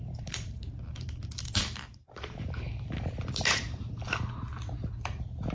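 Plastic Mini Brands capsule ball being unwrapped and pulled open by hand: rustling and crinkling of its wrapper and a few sharp plastic clicks, the loudest about one and a half and three and a half seconds in. A low steady hum runs underneath.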